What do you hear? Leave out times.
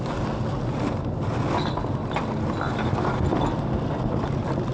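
Plastic bin bags and carrier bags rustling and crinkling as gloved hands rummage through a large plastic wheeled bin.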